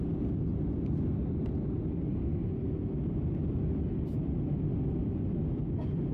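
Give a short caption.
Steady, loud cabin noise of a jet airliner in flight during descent: engine and airflow noise heard from inside the cabin, with a few faint clicks.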